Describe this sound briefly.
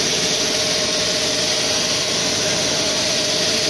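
CNC vertical machining center running as it mills socket pockets into a stainless steel roll: a steady machine whine over a constant hiss, even throughout.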